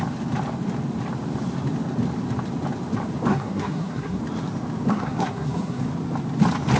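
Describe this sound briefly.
Steady low rumble of a motor vehicle on the move.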